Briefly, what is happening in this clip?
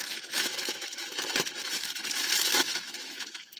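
A mail package being torn open by hand: tearing and crinkling of the wrapping.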